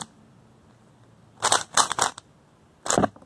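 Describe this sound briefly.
Stickerless plastic Rubik's-type cube being turned by hand during a solve: short bursts of quick clicking and clacking as the layers snap round, with pauses in between.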